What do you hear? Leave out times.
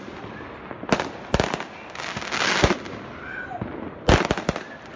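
Fireworks going off: about a dozen sharp bangs at irregular intervals.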